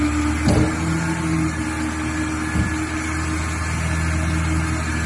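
Dump truck's diesel engine running steadily to power the hydraulic hoist as the loaded tipper body rises to dump sand, a steady hum with two dull knocks about a half and two and a half seconds in.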